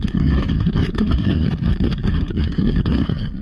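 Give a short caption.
Low, fluttering wind buffeting and rolling noise on a camera mounted on a moving bicycle being pulled along at speed.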